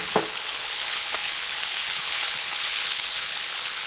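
Whole sardines, sea bream and prawns sizzling steadily in oil on a hot steel fire plate, with a few short clicks in the first second and a half.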